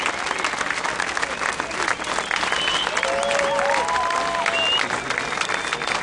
applause cheer medium crowd ext close outdoor festival performance
applause, cheer, close, crowd, ext, festival, medium, outdoor